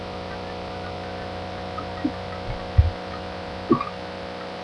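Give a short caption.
A steady electrical hum of several even tones.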